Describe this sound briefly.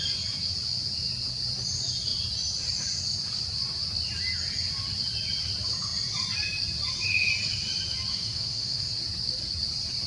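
Steady, high-pitched drone of insects in the trees, with scattered short bird chirps over it and a faint low rumble underneath.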